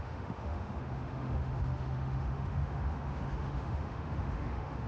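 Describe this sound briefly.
Wind rumbling on the microphone.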